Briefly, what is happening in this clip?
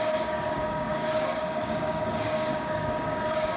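PLUV6040 UV flatbed printer printing a nozzle test.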